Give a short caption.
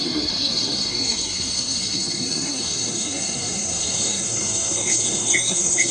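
Desert ambience of insects.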